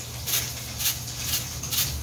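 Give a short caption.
Soft, irregular clicks and taps of raw pollack fillets being handled and laid into a stainless steel bowl, over a steady low hum.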